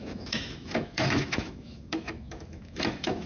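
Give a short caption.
Irregular plastic clicks and knocks as the locking tabs of a washing machine's plastic control-board housing are released and the board is handled, a few snaps louder than the rest.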